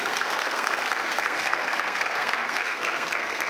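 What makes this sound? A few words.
applause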